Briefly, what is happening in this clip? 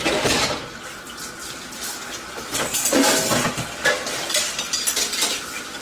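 Pea-and-egg frittata frying in a pan on low heat with a steady sizzle.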